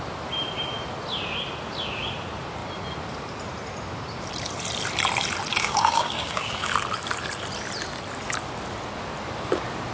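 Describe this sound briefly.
Water being poured from a stainless steel camping pot into a glass French press, and coffee being poured into a ceramic mug: liquid splashing and trickling in several separate pours.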